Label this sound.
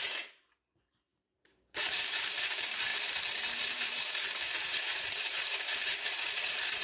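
coffee grinder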